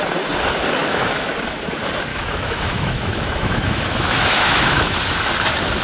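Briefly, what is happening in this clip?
Wind rushing over the camera microphone while sliding downhill on snow.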